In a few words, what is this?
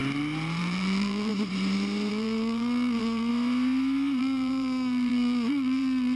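motorcycle engine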